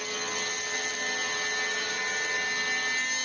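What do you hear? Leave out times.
Four-spindle CNC wood machining center cutting: the router spindles run with a steady whine over the rushing noise of the cutters milling wooden parts.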